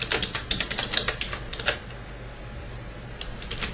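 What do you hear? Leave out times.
Computer keyboard typing: runs of quick keystrokes broken by pauses and single key taps, over a steady low hum.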